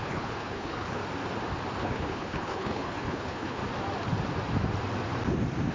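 Swollen, muddy floodwater rushing fast in a steady noise along a torn riverbank. In the second half, wind gusts buffet the microphone.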